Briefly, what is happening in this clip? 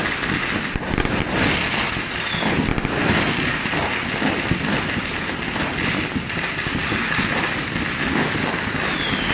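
Fireworks going off nonstop: dense, rapid bangs and crackling from aerial bursts, with a few short falling whistles.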